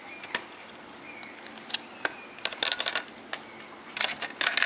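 Scattered sharp clicks, then two clusters of short rustling scrapes about halfway through and near the end, like small objects or packaging being handled.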